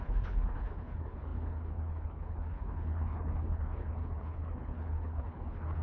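Steady low rumble and hiss inside a Disney Skyliner gondola cabin as it travels along the cable.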